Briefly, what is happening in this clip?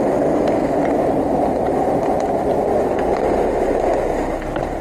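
Jeep Wrangler Rubicon crawling slowly over leaf-covered forest ground.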